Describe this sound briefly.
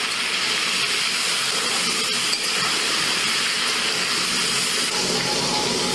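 Cubed potatoes frying in oil in a large metal wok, a steady sizzle throughout.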